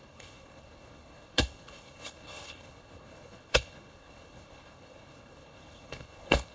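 Steel spade blade chopping into leaf-covered forest ground: four sharp strikes, the last two close together, with faint leaf rustling between.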